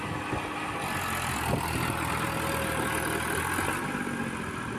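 Massey Ferguson 241 DI tractor's three-cylinder diesel engine running steadily under load as it pulls a trailer through soft sand.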